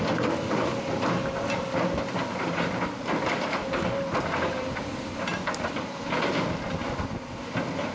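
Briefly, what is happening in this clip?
Tracked hydraulic excavators working: a diesel engine running with a steady whine, broken by irregular clanks and scrapes of the bucket and steel tracks on rubble.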